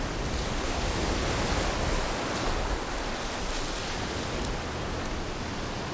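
Ocean surf washing over the shallows, a steady loud rush, with wind buffeting the microphone.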